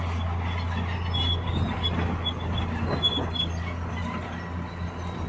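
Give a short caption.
Hydraulic excavator's diesel engine running with a steady low hum, with short metallic squeals and occasional clanks as rock is dug and loaded into a dump truck.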